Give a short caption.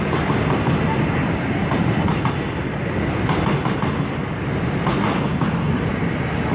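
Freight train of covered hopper wagons rolling past close by: a steady rumble of steel wheels on the rails, with repeated short clicks as the wheel sets cross the rail joints.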